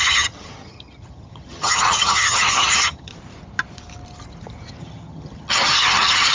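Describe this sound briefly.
Aerosol can of mass airflow sensor cleaner spraying through its straw nozzle into a removed MAF sensor to clean it, in three bursts of hiss.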